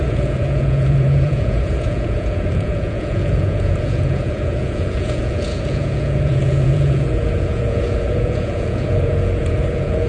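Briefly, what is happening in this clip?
Food sizzling on a tabletop yakiniku grill over a steady low hum.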